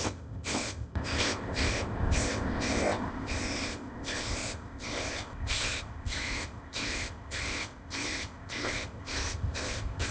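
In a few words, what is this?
spray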